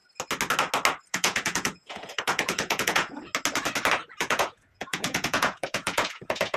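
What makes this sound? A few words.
power drill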